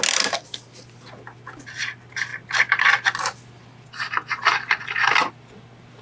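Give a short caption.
Socket ratchet wrench clicking in several bursts of rapid strokes, loosening the nuts that hold the brake master cylinder to the brake booster.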